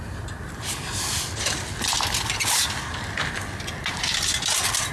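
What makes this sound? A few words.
handling noise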